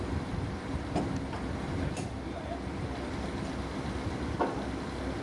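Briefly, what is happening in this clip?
A crane's engine running at a steady low rumble, with faint voices of workers over it.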